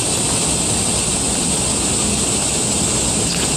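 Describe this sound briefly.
Steady high-pitched drone of a summer cicada chorus.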